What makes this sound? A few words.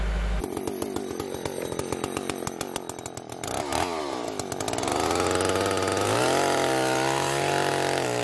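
chainsaw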